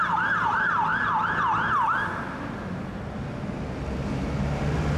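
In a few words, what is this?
siren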